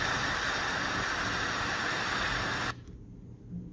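Small loudspeaker driven by an ESP32 sound-playback board, playing a steady hiss-like noise track that cuts off suddenly about three seconds in. Afterwards only a few faint ticks are heard.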